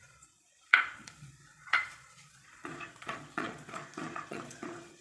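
A spoon knocking and scraping in a pan while cashews are stirred as they fry in ghee. There are two sharp clinks about a second apart, then a run of quicker strokes, about three a second.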